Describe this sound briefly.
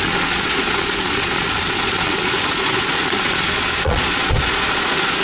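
Battered pollock fillets deep-frying in an electric deep fryer: a steady sizzle of bubbling hot oil.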